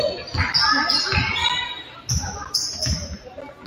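Basketball dribbled on a hardwood gym floor, bouncing steadily about twice a second, with voices calling out in the echoing gym.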